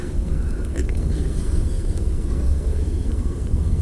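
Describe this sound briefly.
Spinning reel being cranked to retrieve a lure on an ultralight rod, its gears running with a ratcheting whir.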